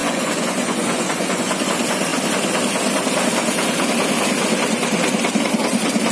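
Engine of a truck-mounted disinfectant sprayer running steadily with a fast, even pulse, pumping disinfectant out through a hand-held hose.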